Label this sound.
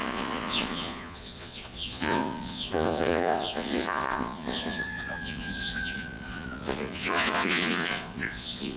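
water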